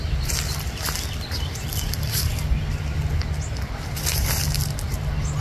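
Light rustling steps on grass and dry leaves, with a few soft crackles scattered through, over a steady low hum.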